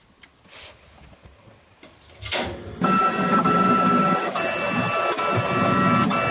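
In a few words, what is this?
CNC lathe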